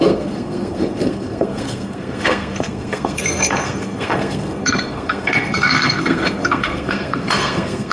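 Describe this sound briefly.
Steel engine-mount bracket and bolts clinking and knocking as they are fitted and hand-started.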